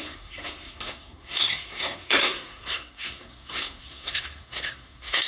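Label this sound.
tile work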